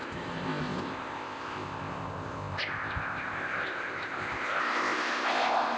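Street traffic noise: a low, steady engine hum, then after a sudden change about three seconds in, the rushing road noise of a passing vehicle that swells to a peak near the end.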